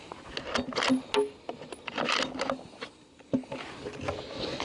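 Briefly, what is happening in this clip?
Bolt of a Howa 1500 Superlite bolt-action rifle being worked after a shot.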